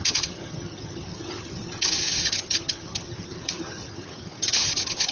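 Brief rustling and light clicks from a hand gripping and moving a foil-wrapped jar, in two short bursts about one and a half seconds in and near the end, over a faint steady hum.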